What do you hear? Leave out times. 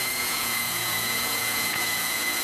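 E-flite CX3 Huey micro RC helicopter in flight: a steady high-pitched whine from its small electric motors over the hiss of its coaxial rotors. The pitch wavers slightly as it manoeuvres.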